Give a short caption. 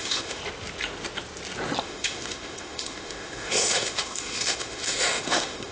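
Close-miked crackling and snapping of small whole shrimp being pulled apart and peeled by hand, mixed with wet mouth sounds of chewing.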